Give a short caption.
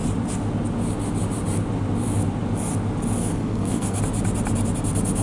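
Hand-held nail file rasping across a fingernail in quick back-and-forth strokes, with a steady low hum underneath.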